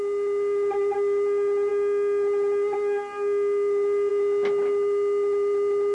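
A sine-wave test tone played through a phase shifter effect: one steady mid-pitched tone with faint overtones, which dips briefly in loudness about three seconds in.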